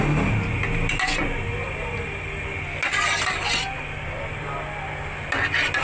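A metal spoon clinking and scraping against a steel pot as custard is spooned in and mixed, in short clusters of clinks about half a second in, around two and a half seconds in, and near the end.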